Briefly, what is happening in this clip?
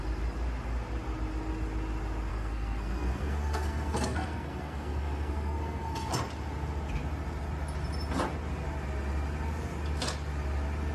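Caterpillar M318D wheeled excavator's diesel engine running steadily.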